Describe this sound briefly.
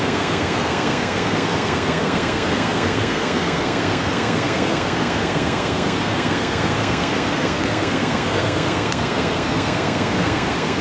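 Water rushing steadily over a river's falls and rapids.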